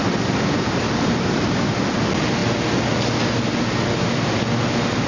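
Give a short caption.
Machinery inside the deck house of the Silver Spade, a Bucyrus-Erie 1950-B electric stripping shovel, running with a loud, steady din and a low hum while the deck swings.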